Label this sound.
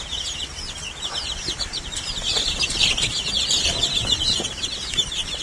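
chicks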